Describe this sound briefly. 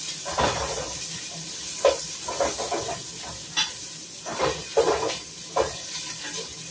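Onions frying in oil in a pot, a steady sizzle, while a spoon stirs them, scraping and knocking against the pot at irregular moments.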